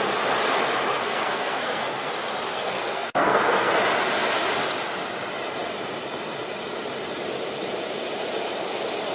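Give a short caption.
Rushing, churning water.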